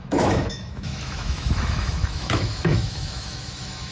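A dull thump about a quarter second in, fading over most of a second, then two short knocks in quick succession past the middle: hard objects being handled and set down in a workshop.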